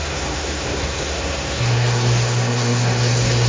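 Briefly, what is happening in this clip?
Small bench-top belt and disc sander's electric motor running with a steady hum.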